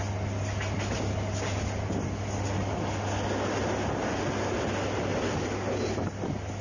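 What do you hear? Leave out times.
Passenger train running, heard from inside the coach at an open barred window.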